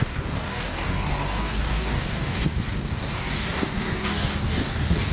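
Steady outdoor noise: a low rumble like road traffic mixed with wind buffeting a smartphone microphone.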